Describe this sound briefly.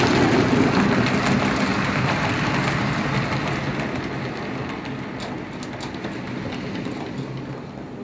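HO-scale model trains rolling along PIKO track, a steady rumble.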